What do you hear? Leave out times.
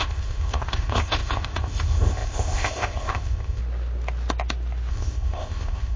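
Quick, irregular clicking of the small plastic buttons on a keychain-sized Space Invaders mini arcade machine being played.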